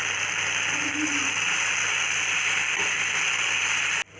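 Fenugreek greens and mashed potato sizzling in a stainless-steel kadai as they are stirred together with a slotted metal spatula, with a sharp click of the spatula on the pan about three seconds in. The sizzling cuts off abruptly near the end.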